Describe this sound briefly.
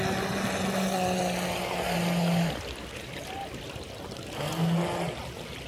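Small motor of a radio-controlled model waverunner running on the water, its whine mixed with wake splash and wind on the microphone.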